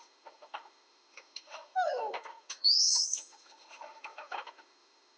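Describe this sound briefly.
Baby macaque calling.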